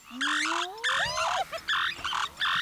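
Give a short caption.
Spotted hyena whooping.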